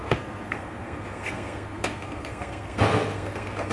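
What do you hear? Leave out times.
Cardboard packaging being handled: short scraping rustles as a lidded cardboard box slides out of a larger carton and is opened, with a few light taps and knocks in between.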